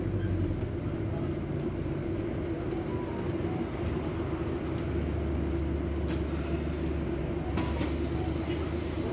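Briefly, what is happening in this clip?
Double-decker bus running along a city street, heard from inside the passenger saloon.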